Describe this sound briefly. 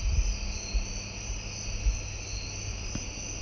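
Rubber spatula scraping thick condensed cream of celery soup out of a can, with soft thuds as dollops drop onto the pie filling, over a steady high-pitched hum.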